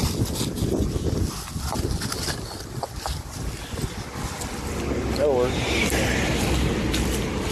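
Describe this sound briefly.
Wind buffeting the microphone as a low rumble, with footsteps crunching through dry grass and leaves as scattered clicks.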